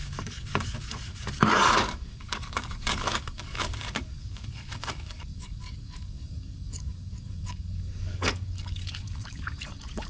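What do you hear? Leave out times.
Gloved hands rubbing and scraping a diaphragm pump's metal housing clean, making a dense run of short scrapes and clicks.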